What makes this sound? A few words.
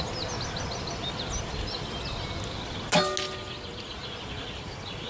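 air rifle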